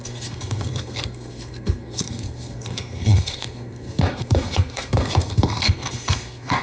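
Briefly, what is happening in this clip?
Kitchen food-prep sounds: scattered clicks, clatter and knocks of utensils and dishes on a cutting board.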